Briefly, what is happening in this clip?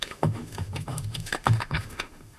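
Hollow plastic toy mech suit being handled.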